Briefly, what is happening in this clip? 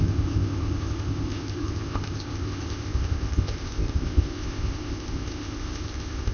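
Fishing boat's engine running steadily.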